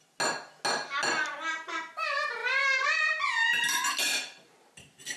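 A metal fork clinking on a ceramic dinner plate three times in quick succession. A wordless voice then wavers up and down in pitch for about a second and a half, followed by one more sharp clink, the loudest sound.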